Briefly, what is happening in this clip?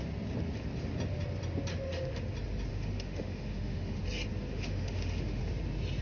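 Car engine running and tyres on a wet road, heard from inside the cabin while driving.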